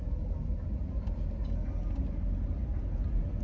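Car cabin noise while driving slowly: a steady low rumble of engine and road, with a faint steady hum.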